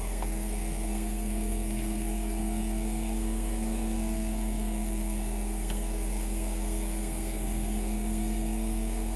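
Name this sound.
boat engine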